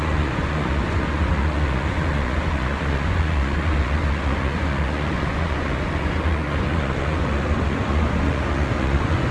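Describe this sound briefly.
Paint booth ventilation fans running with a steady rushing drone.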